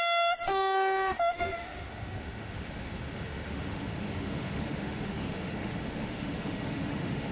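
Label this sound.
freight train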